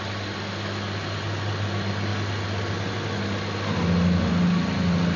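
Chevrolet Chevy's four-cylinder engine idling steadily while it warms up to bleed air from the cooling system. About three and a half seconds in, the idle note drops slightly in pitch and gets a little louder.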